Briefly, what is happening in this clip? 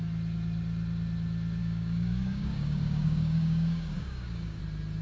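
Cold classic BMW engine being revved.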